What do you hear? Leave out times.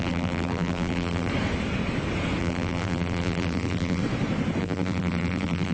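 Steady rumble and high whine of a parked jet aircraft's turbine running on the airport apron, with wind buffeting the microphone.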